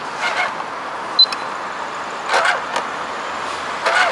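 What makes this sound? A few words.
background noise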